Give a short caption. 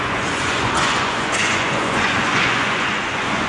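Ice hockey skate blades scraping and carving the ice close by, a hiss that swells and fades in surges, with a few sharp knocks.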